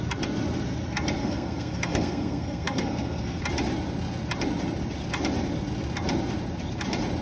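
Beckett AFII 150 oil burner running: a steady motor hum with a sharp tick repeating a little more than once a second.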